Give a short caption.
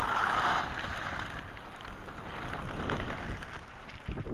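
Wind buffeting the microphone in gusts over the steady rolling of large 125 mm, 83A inline-skate wheels on a dirt road.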